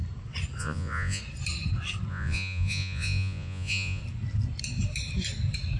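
Forest ambience: many short, high chirps and clicks at irregular intervals over a steady low rumble.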